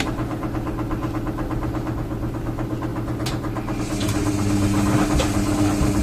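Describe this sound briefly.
Edesa front-loading washing machine humming steadily during its rinse cycle, with a few faint clicks.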